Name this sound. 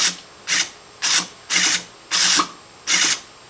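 toy robot motor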